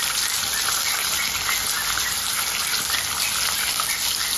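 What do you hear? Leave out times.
Whole tilapia shallow-frying in hot oil in a pan: the oil sizzles and crackles steadily.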